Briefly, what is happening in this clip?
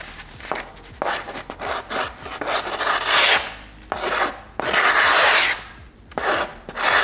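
Shun Premier nakiri knife slicing through a sheet of paper, stroke after stroke. The cuts are rasping and hissing, some long and drawn, some quick and short.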